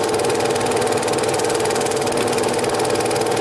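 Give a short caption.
Cine film projector running steadily: an even mechanical whirr with a constant hum.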